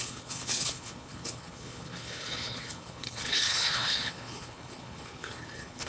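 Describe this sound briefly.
Ballpoint pen scraping and tapping against a galvanized metal tin holding loose bottle caps, in small scattered clicks and scrapes.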